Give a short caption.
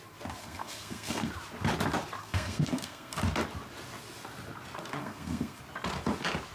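Irregular knocks, clicks and rustling in a small room, from someone moving about and handling a flat board or frame.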